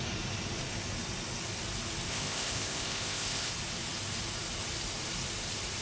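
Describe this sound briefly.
Steady sizzle of scampi frying in a pan, an even hiss with no breaks.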